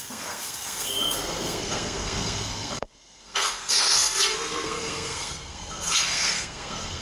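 Milking machine running steadily in the parlour. It breaks off briefly about two and a half seconds in, then hisses in loud bursts of sucked-in air as the teat cups of the milking cluster are put on a cow's teats.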